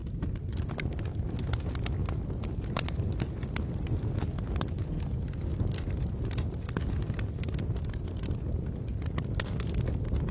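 Wood campfire burning: a steady low rush of flames with scattered crackles and four louder sharp pops spread through it.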